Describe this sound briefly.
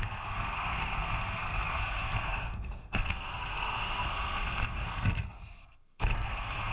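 Battery-powered RC 4x4 truck's electric motor and gears whining as it drives through deep snow, heard from a camera mounted on the truck.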